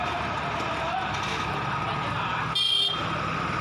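Steady street and vehicle engine noise, with one short, sharp vehicle horn toot about three seconds in, the loudest sound.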